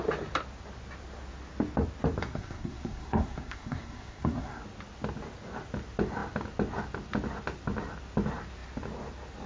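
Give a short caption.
A knife scraping the dirty underside of a rendered beeswax cake, a quick series of rough scrapes and knocks as the slumgum layer is cut away.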